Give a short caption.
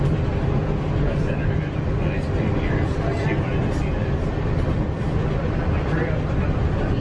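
Walt Disney World monorail running, heard from inside the car: a steady low rumble and hum, with faint voices over it.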